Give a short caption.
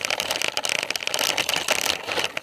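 Mountain bike riding fast over rough dirt singletrack, picked up by a camera mounted on the bike: constant rattling and clattering of the frame and parts, with tyres bumping over rocks and roots.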